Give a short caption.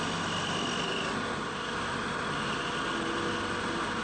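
Wood lathe running steadily, a constant motor hum and hiss, while a lathe knife takes light cuts on the spinning wooden spindle.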